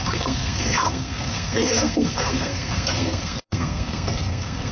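Spatula stirring and scraping onion, ginger paste and ground spices frying in hot oil in a pan, over a steady sizzle. The scraping strokes come about once a second, and the sound cuts out for an instant about three and a half seconds in.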